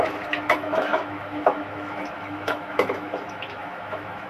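Light, irregular clicks and taps of a metal slotted spatula against an iron kadai and a steel bowl as fried fish pieces are lifted out of the oil.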